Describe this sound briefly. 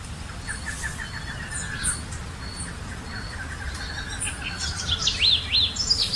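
Several wild birds singing together: a trill of quick falling notes repeats several times, with higher chirps and whistles over it and a faint steady high tone beneath.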